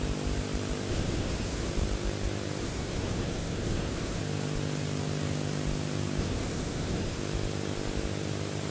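Steady hiss and electrical mains hum with a thin, high, steady tone: the background noise of an old home-video tape recording. A louder sound cuts in suddenly at the very end.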